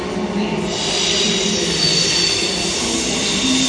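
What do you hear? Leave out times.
Transperth B-series electric multiple unit arriving and slowing alongside the platform: a continuous rumble with several high steady tones from its running gear.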